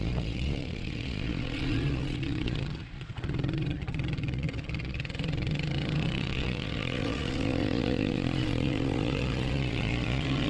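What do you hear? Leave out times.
Off-road vehicle engine revving hard and held at high revs while pulling through a mud drag.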